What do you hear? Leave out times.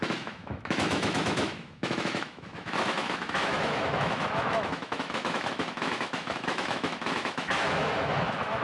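Automatic weapons fire in long, rapid bursts.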